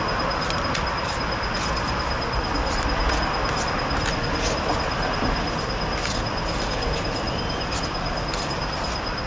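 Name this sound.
playing cards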